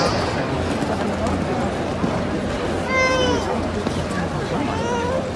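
Steady low arena background hum, with a short high-pitched voice call falling in pitch about two and a half seconds in and more high-pitched, bending voice calls near the end.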